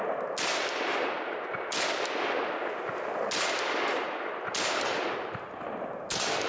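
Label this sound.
rifle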